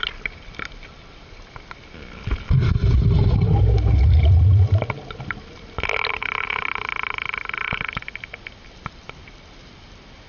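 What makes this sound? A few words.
bubbles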